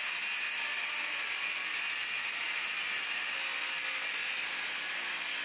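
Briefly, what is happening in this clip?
A machine running steadily: an unbroken mechanical noise, mostly high-pitched.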